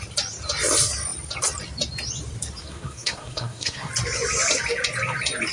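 People eating by hand: chewing and mouth smacks, with scattered small clicks and clinks of spoons and bowls.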